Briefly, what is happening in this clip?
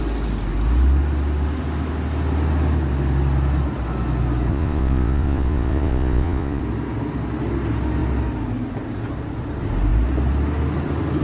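Wheel loader's diesel engine working under load, its low drone rising and falling as the machine drives and lifts its bucket to tip stone into a batching plant hopper, with a few sharp knocks along the way.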